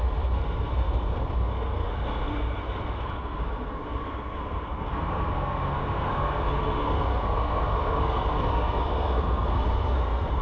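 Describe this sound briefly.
Motorcycle on the move.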